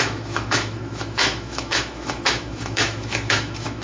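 A deck of cards being shuffled by hand, overhand: a quick run of short, soft, irregular riffling slaps, about three or four a second.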